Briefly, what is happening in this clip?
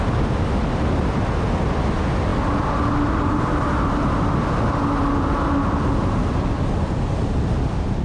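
Steady road and wind noise from a car driving.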